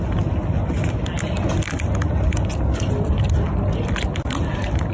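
Crunching bites into chocolate-coated ice cream bars and a cookie ice cream sandwich, close to the microphone: a quick, irregular series of crisp cracks and chewing.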